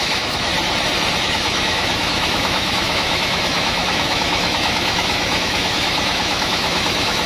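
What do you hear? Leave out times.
Homemade band sawmill running steadily, its engine and band blade making a continuous, even drone with a strong high hiss.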